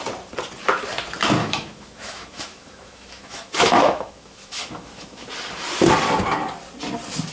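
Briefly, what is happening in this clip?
Cardboard shipping box being opened and unpacked by hand: flaps folded back and cardboard packing pieces pulled out and set down, giving a run of scrapes, rustles and knocks with a few louder ones spread through.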